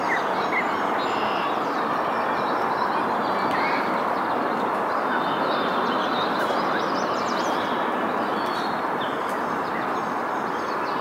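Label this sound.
bird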